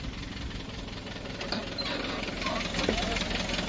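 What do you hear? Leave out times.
Truck engine idling steadily with a low, even running sound.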